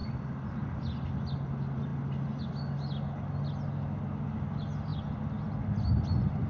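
Small birds chirping over and over over a steady low engine hum, with some wind noise.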